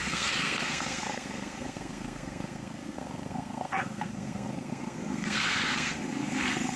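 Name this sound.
cat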